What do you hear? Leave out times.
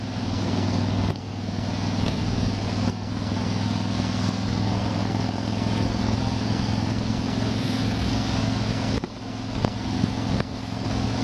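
Yamaha Wild Star XV1600's air-cooled V-twin engine running steadily at highway cruising speed, with heavy wind noise on the microphone.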